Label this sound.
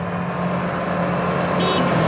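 motorcycles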